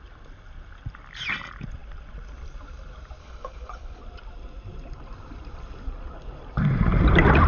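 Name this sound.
exhaled bubbles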